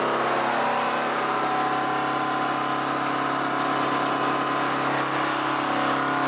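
12-volt RV water pump running with a steady hum, together with the hiss of water spraying from the shower head of a propane on-demand water heater set-up that is running.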